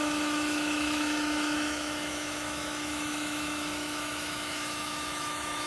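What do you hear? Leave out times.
Hydraulic power unit of a rag baling press humming steadily.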